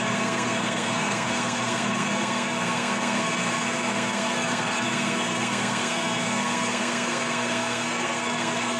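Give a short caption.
Metal lathe running steadily with a constant motor hum and whine, turning a rifle barrel while a hand-ground radius cutter cuts the cone breech.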